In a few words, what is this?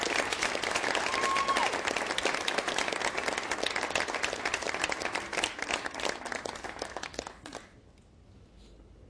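applause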